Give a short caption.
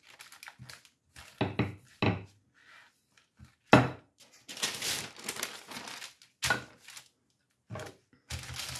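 Wooden rolling pin rolling and knocking on a countertop over dough, with parchment paper crinkling and rustling as it is handled and laid down. Irregular thumps come throughout.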